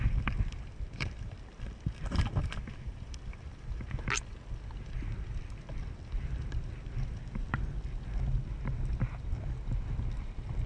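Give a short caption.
Muffled underwater sound heard through a waterproof camera housing.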